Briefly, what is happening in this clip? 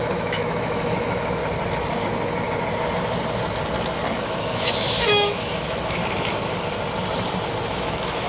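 Diesel engine of a Ford Cargo crane truck running steadily as the truck creeps forward.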